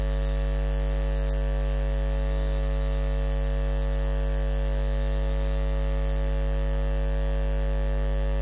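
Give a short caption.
Steady low electrical mains hum, a buzz with many even overtones, on the soundtrack.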